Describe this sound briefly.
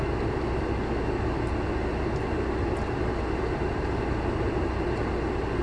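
Steady hum of a parked car running, heard inside the cabin.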